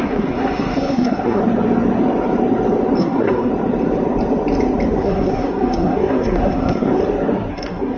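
Car driving on a wet, slushy road, heard from inside the cabin: steady engine and tyre noise with a faint steady whine and a few small clicks, easing briefly near the end.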